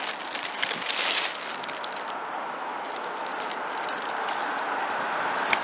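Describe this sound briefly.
Street traffic.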